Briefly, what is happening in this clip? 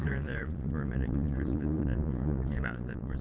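Wind buffeting the microphone.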